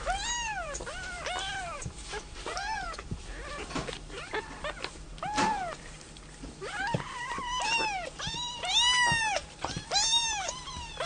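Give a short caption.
Young kittens mewing over and over.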